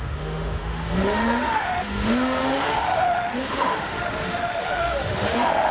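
BMW Z3 coupé's straight-six engine revving hard, its pitch climbing and dropping several times, with tyres squealing and skidding as the car slides through the slalom cones.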